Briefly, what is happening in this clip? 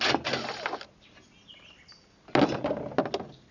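Makita 18V cordless impact driver with a half-inch socket hammering as it backs out the bolts that hold a plastic tractor toolbox. It runs in two bursts of rapid rattling impacts.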